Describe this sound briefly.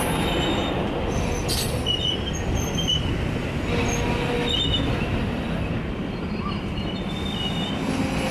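Amtrak Superliner passenger cars rolling past, wheels rumbling on the rail with intermittent high-pitched wheel squeals and a few sharp clanks, as the Southwest Chief slows for its station stop.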